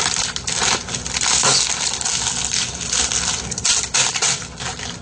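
Plastic ice-pop tube crinkling and crackling as it is squeezed and kneaded by hand, in a run of irregular short crackles that die down near the end.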